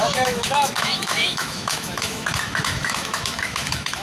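Young voices calling out on a ball field, over a fast, irregular run of sharp clicks or claps, several a second, that goes on throughout.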